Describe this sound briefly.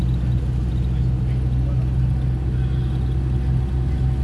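Steady low engine drone and road noise heard from inside the cabin of a moving vehicle cruising along a road.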